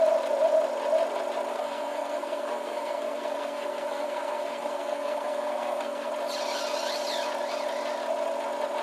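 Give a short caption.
Benchtop metal lathe switched on with a click.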